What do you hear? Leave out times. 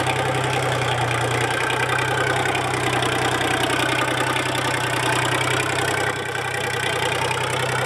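Chamberlain Super Ninety tractor's two-stroke GM Detroit Diesel engine running steadily while the tractor drives off at low speed.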